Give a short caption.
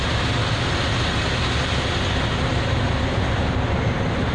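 Steady rush of wind and rough sea over a low, even hum of the ship's machinery.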